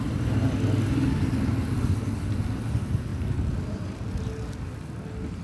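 Small motorcycle engine running at a steady cruising speed while riding, a low even drone mixed with wind rushing over the microphone, easing off slightly toward the end.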